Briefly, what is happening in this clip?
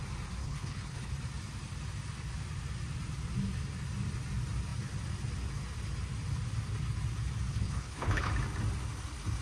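WashTec SoftCare² Takt rollover car wash running over a car.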